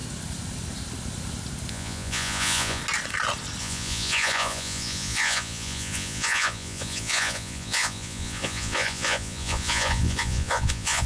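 A metal ladle scrapes and stirs chopped eel pieces frying in a steel wok, over a faint sizzle. The strokes start about two seconds in, come roughly once a second, and come faster and closer together near the end.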